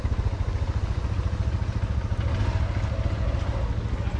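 Motorcycle engine running steadily at low revs while the bike is ridden slowly, a fast, even low pulse.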